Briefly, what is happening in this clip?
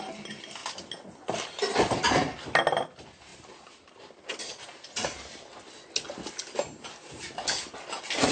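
Steel plates and bowls clinking and knocking now and then as people eat a meal.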